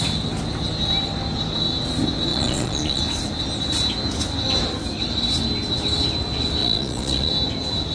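Insects trilling steadily on one high pitch, over a low background rumble.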